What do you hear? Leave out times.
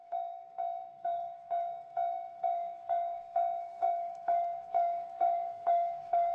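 Seven Stars in Kyushu cruise train passing close by behind its diesel locomotive and fading away into the distance.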